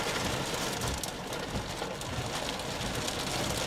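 Wind-driven rain pelting a vehicle's windshield and body, a steady rushing noise heard from inside the cab.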